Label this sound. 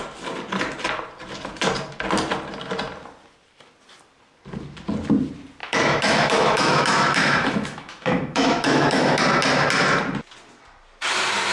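hammer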